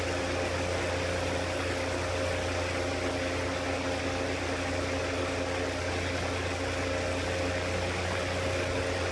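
Shinic 9-inch electric fan's motor humming steadily with no change in pitch while it struggles through a slow cold start; it has no start capacitor, so it is slow to get up to speed when cold.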